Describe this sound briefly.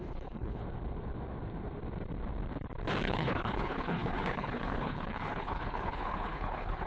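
Loud, dense vehicle noise with no clear pitch.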